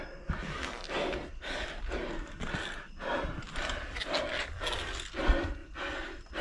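A person breathing hard in quick panting breaths, about two or three a second, with scattered scuffs and light knocks, as from scrambling out of a pit.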